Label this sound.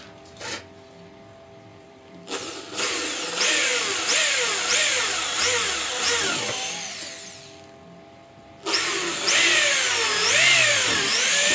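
power tool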